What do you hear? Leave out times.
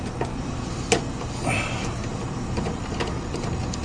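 Scattered light clicks and taps of a nut driver on the screws and metal bracket as the refrigerator's water inlet valve is unscrewed.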